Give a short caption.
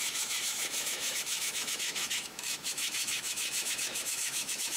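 A small brush scrubbing a tarnished brass model locomotive shell with rapid back-and-forth strokes, working a cleanser paste in to lift the tarnish.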